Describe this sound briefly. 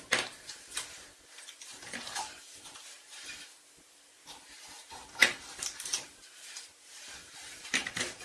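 Small plastic Play-Doh tubs and their lids being handled on a table: irregular clicks and knocks as tubs are picked up, set down and lids pulled off.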